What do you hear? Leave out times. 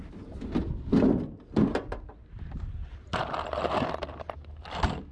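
Screws rattling in a plastic tub as hands rummage through it, amid several sharp knocks of tools and boards being handled.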